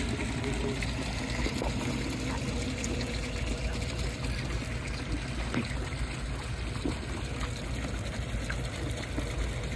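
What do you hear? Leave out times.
Sound-decoder diesel horn of a G-scale Bachmann Dash-9 model locomotive, played from its onboard TSU-4400 sound system.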